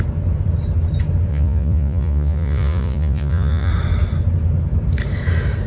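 A person breathing out audibly twice, about two and a half seconds in and again about five seconds in, over a steady low hum.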